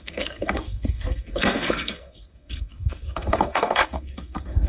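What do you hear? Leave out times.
Irregular small clicks, taps and rattles of a monk parakeet handling little toys and objects on a tabletop, such as coins, a wooden box and plastic pieces.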